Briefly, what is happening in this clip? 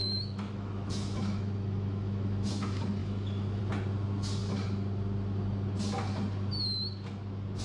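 Pneumatic form-fill-seal pouch packing machine running.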